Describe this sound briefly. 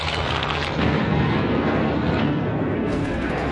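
Piston-engine propeller aircraft running.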